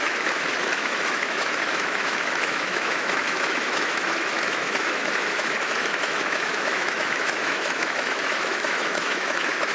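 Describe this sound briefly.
Large audience clapping in a long standing ovation: dense, steady applause at an even level throughout.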